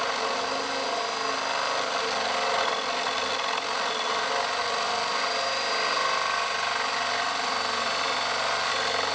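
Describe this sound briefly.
Cordless drill running without a break, a hole saw cutting through the wooden wall of a speaker cabinet: the teeth scrape steadily in the wood under a steady high motor whine.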